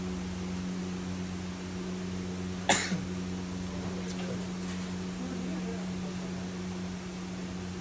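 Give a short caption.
Steady low mechanical hum of kitchen machinery.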